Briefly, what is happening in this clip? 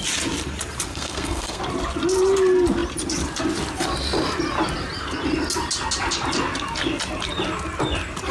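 A pigeon cooing.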